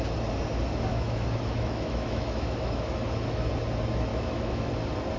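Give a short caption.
Running noise of a Tokyo Metro 05 series electric train (set 135F), heard from inside the passenger car: a steady, loud rumble of wheels on rails and running gear.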